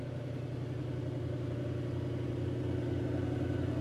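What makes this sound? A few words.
car engine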